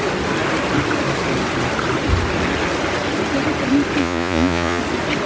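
Steady splashing of several swimmers racing front crawl in an indoor pool.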